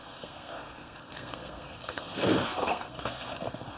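A single paper page of a colouring book being turned: one brief rustling swish about halfway through.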